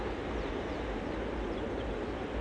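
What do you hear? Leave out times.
Steady noise of distant surf breaking on the beach.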